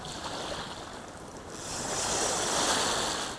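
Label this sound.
waves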